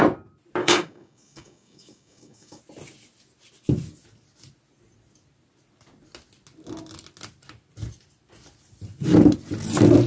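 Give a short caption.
Mallet striking a leather punch through a leather strap on a wooden bench: about six sharp knocks in quick succession.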